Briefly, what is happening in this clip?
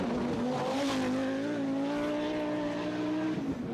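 Group B rally car's engine held at high revs, its note rising slightly.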